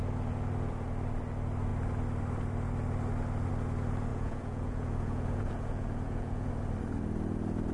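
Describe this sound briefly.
A 2015 Harley-Davidson FreeWheeler trike's V-twin engine running under way at cruising speed, heard from the rider's helmet with wind and road rush.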